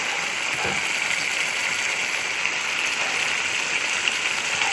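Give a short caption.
Fish curry in mustard masala sizzling and bubbling steadily in a kadai as it cooks down.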